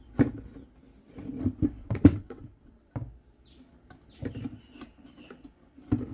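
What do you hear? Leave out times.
Irregular knocks, clicks and rubbing as the back panel of an Intex home theater's wooden subwoofer cabinet, with its amplifier board and wires attached, is worked loose and pulled out of the box.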